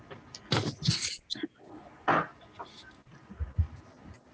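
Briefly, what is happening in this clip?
Scattered clicks and knocks, with a brief rustle, from a laptop or its microphone being handled and bumped, heard over a video-call connection.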